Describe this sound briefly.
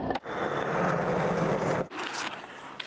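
Skateboard wheels rolling on skatepark concrete, with repeated sharp clacks of the board popping and landing. The sound changes abruptly several times where short shots are cut together.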